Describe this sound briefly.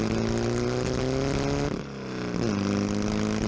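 A 1928 Dodge Brothers 212-cubic-inch flathead four-cylinder race engine pulling hard under full throttle, its pitch climbing steadily.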